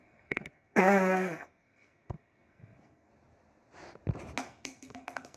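A short buzzing sound with a wavering pitch about half a second in. Later comes a run of sharp clicks and light taps, from a toy being handled on a tile floor.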